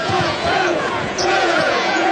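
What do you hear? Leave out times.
A basketball dribbled on a hardwood court, bouncing repeatedly, with players' and crowd voices in the arena under it.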